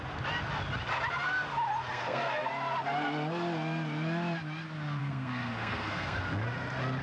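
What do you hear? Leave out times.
Mk1 Ford Escort rally car's 1600cc stage 3 four-cylinder engine at full chatter, revving hard through gear changes so the pitch climbs and drops again and again, with the tyres scrabbling on loose gravel.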